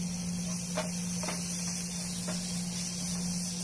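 Onion and capsicum pieces sizzling in oil in a frying pan, a steady hiss with a few short knocks of the spatula against the pan, over a steady low hum.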